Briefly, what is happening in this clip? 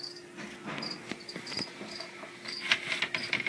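Handling noise as a vinyl figure and its cardboard box are touched and moved.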